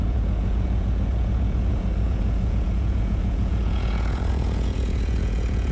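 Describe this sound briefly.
A vehicle engine idling steadily with a low rumble.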